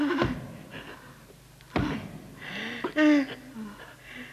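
A person's strained wordless cries and gasps in short bursts, the loudest a wavering cry about three seconds in, with two sharp thumps about half a second and two seconds in.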